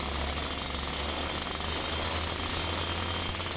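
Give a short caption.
Two-stroke racing kart engine running at race speed, close to a radiator-mounted onboard camera, its note rising and falling through the corners.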